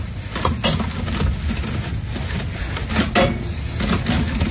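Steel fire poker scraping and knocking among embers and ash in the steel firebox of a live-fire grill: scattered clicks and taps, the sharpest about three and a half seconds in, over a low rumble.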